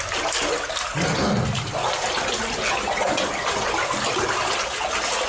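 Water splashing and sloshing in a flooded mine adit, with many small splashes over a steady wash of water.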